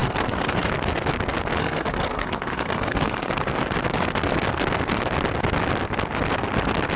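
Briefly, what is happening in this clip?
Steady rush of wind and road noise from a car travelling at highway speed, with wind buffeting the microphone.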